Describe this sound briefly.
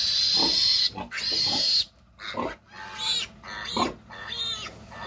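A 14-day-old piglet squealing over and over in distress while held upside down by its hind legs.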